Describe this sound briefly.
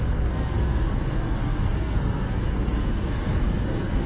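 Road and engine noise inside a moving car's cabin: a steady low drone with tyre rumble.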